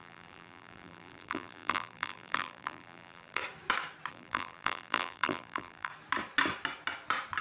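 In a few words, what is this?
spoon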